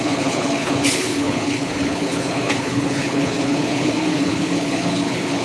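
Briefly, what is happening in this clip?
Škoda 32Tr SOR trolleybus heard from inside while driving: a steady electric hum over road and tyre noise.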